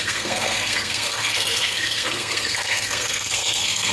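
Steady running water, an even, continuous splashing hiss.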